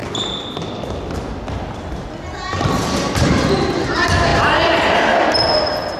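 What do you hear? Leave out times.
A basketball bouncing and thudding on a hardwood gym floor during play, with short high sneaker squeaks and players' voices, echoing in a large hall.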